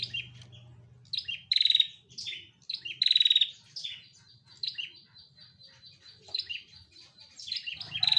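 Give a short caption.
A caged female prenjak kepala merah (ashy tailorbird) calling: loud, sharp, high chirps in quick groups of a few notes with short pauses between.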